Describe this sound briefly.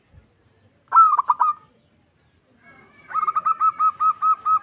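Zebra dove (perkutut) singing: phrases of rapid staccato cooing notes, repeated again and again with short pauses between them.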